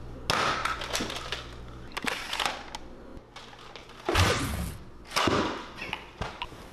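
Nerf foam-dart blaster shots and darts striking: a string of sharp clicks and knocks, with two falling whooshes about four and five seconds in, the first of them the loudest.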